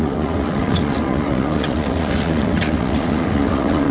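Diesel locomotive engine running steadily in a rail yard.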